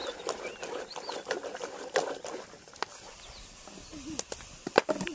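Animal calls and short high chirps over a dense, busy rustle, with scattered sharp clicks and knocks, the loudest about five seconds in.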